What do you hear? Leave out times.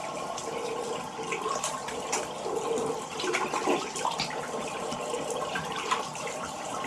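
Water running from a tap into a sink, with irregular splashing as a face is rinsed by hand.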